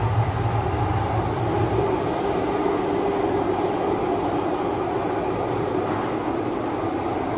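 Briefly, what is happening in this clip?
Metro train of Singapore's Thomson-East Coast Line running, heard from inside the carriage: a steady rumble and hum of wheels on rail and traction motors.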